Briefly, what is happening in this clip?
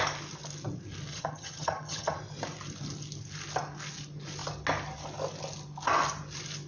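Wooden spoon mixing a sticky mash of cooked rice and boiled chard in a bowl, knocking and scraping against the bowl's sides in irregular strokes.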